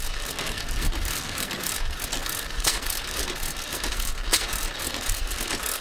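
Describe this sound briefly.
Vintage single-cylinder stationary engines running, heard one after the other. Each gives a low, uneven thumping beat with sharp mechanical clicks from the open valve gear.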